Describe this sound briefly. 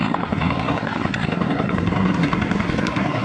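Bell 205 helicopter (civilian UH-1H Huey), flying past at low height after takeoff: its two-blade main rotor beats steadily over the running turbine engine.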